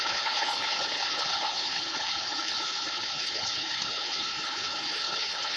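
Electric water pump running steadily, with water rushing through it; it is delivering little water at weak pressure.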